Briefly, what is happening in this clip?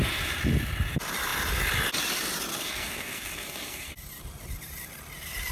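Axial Wraith radio-controlled rock racer's electric motor and geared drivetrain whining in stop-start bursts, the pitch wavering as the throttle goes on and off. The tyres and chassis knock and scrape over rock.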